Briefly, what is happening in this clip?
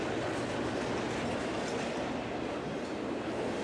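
Double-stack intermodal container train rolling past: a steady rumble of steel wheels on the rails with scattered clicks over the rail joints, and a few brief high wheel squeals.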